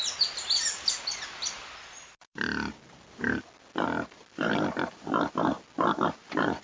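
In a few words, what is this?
animal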